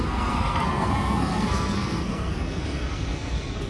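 Steady rumble and hiss of passing vehicle traffic, loudest in the first two seconds and then easing slightly.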